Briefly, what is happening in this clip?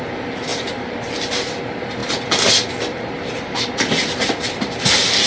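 Handling of packaging: a clear plastic bag rustling and crinkling and styrofoam packing pieces rubbing as they are lifted.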